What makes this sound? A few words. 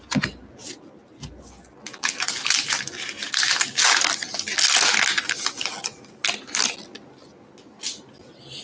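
card pack wrapper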